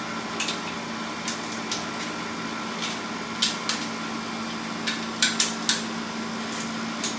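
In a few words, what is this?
torque wrench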